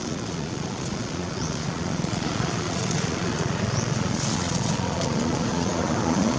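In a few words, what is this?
ambient noise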